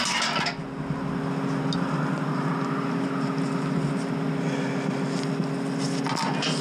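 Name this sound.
chain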